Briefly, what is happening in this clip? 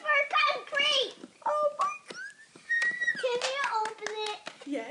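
Young children's high-pitched voices, excited chatter and calls without clear words. Between them come stretches of rustling and crinkling as a toy is handled in its box and packaging.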